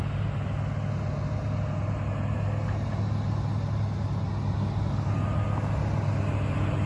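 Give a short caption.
Komatsu PC300LC-8 hydraulic excavator's six-cylinder diesel engine running steadily under load while it digs, with a low drone and a few sharp clanks.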